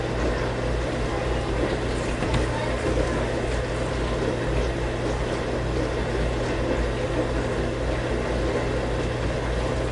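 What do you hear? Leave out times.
A steady background hum runs throughout.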